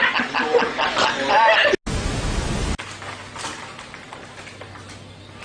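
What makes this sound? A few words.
laughter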